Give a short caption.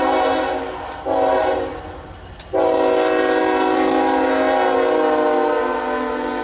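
Air horn of a Union Pacific ES44AC locomotive leading a freight train, sounding a chord in a string of long and short blasts as the train approaches and getting louder; the last long blast is the loudest.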